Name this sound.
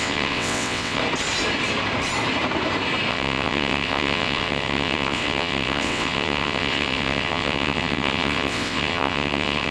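train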